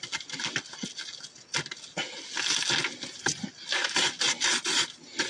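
A toy's plastic packaging being handled and torn open: scattered crinkles, short rips and small clicks.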